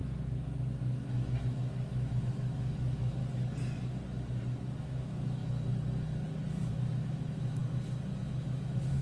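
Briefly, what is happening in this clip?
Steady low engine drone of road-repair machinery: a small ride-on steamroller compacting fresh patching, with a backhoe and dump truck running. A few short sharp knocks are scattered through.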